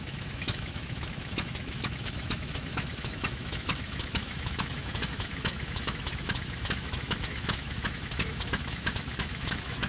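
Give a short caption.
Single-cylinder Yoshida 1.5 hp farm kerosene engine (石油発動機) from around 1925, running at low speed.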